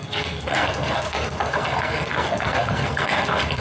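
Wire whisk beating thick cake batter in a metal bowl, scraping and clinking against the bowl in uneven strokes.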